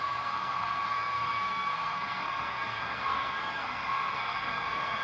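HO scale model train running on the layout: a steady whirring with a steady high whine from the locomotive's motor.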